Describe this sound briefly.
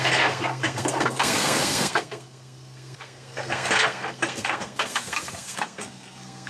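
Automatic perfume filling and capping machine running.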